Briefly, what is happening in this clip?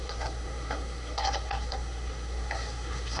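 Small metal reel parts and a pick clicking and tapping irregularly while a baitcasting reel's star drag adjuster is worked onto its main shaft, over a low steady hum.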